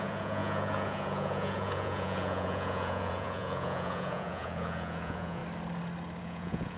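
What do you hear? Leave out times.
Cirrus SR22 single-engine propeller plane on landing approach, its six-cylinder Continental engine and propeller droning steadily.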